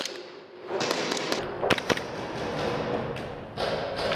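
Airsoft pistol shots in a large empty hall: one sharp crack just after the start and two more close together about two seconds in, over shuffling movement on a debris-covered floor.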